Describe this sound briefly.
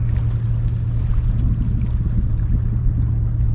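Steady low hum over outdoor background noise, with a few faint clicks as a fishing rod is lifted from its rest and the reel handled.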